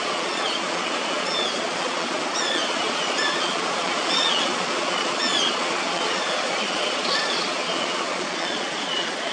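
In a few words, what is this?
bird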